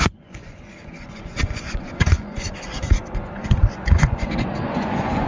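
Camera handling noise: two sharp clicks at the start, then scattered knocks and scraping as the camera is moved and set in place. A steady background noise comes up near the end.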